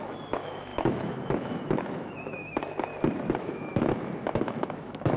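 Mascletà firecrackers going off at ground level: sharp bangs a few times a second at an irregular pace, with a thin whistle sounding through the middle.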